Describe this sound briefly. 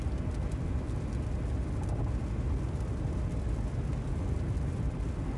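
Steady road noise inside a car's cabin at highway speed: a low rumble of tyres on wet pavement.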